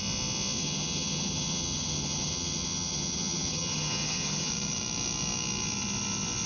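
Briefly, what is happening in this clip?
Small liquid-circulation pump and ultrasonic probe running in a water-filled acrylic tank.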